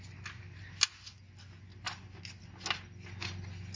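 Sharp metallic clicks and clinks of a tension spring being worked off its bracket on a lawn mower's blade pulley assembly, the loudest about a second in, then a few lighter ones.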